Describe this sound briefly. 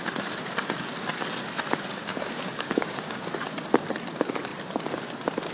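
Horses galloping on wet beach sand at the water's edge: irregular hoofbeats and splashes through shallow water over a steady rush of surf.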